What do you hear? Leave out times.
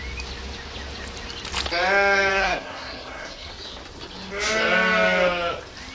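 Lambs bleating: two quavering bleats.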